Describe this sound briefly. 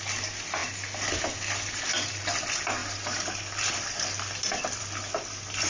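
Wooden spatula stirring macaroni through a pan, scraping and knocking against it in short irregular strokes, while the sauce sizzles over the gas flame as white sauce is worked into the tomato-sauced pasta.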